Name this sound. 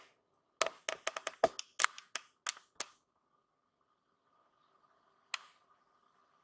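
clicks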